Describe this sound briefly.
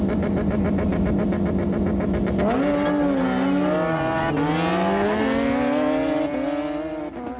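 Superbike engine held at steady high revs.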